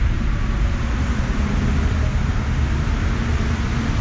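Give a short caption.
Paris Métro train noise in a tiled underground station.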